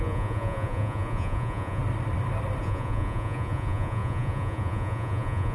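Steady flight-deck noise of an airliner in flight: an even rush of airflow and engine noise, with a faint steady tone running through it.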